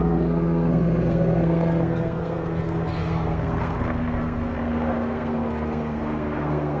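Airplane flying overhead, a steady engine drone whose pitch drops a little about halfway through.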